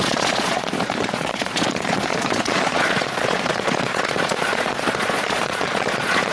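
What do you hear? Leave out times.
Heavy rain falling steadily, a dense stream of drops striking a tarp overhead and the wet gravel ground.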